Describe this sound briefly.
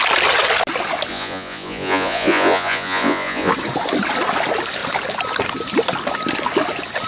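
Changing outdoor nature sounds.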